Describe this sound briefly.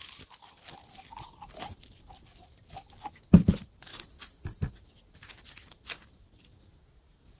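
Hand-working sounds of slime making.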